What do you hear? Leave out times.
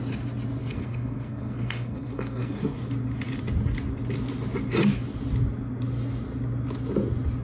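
Irregular small clicks and taps of metal cable lugs and terminal nuts being handled and hand-tightened onto battery terminal posts, over a steady low hum.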